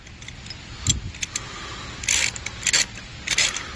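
Hand ratchet and 19 mm socket clicking and rattling in short, irregular bursts as a wheel lock is tightened onto a wheel stud.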